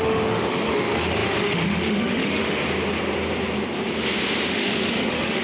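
Steady drone of a moving road vehicle, with a constant low hum and a faint wavering tone over a rushing noise. A brief hiss rises and falls about four seconds in.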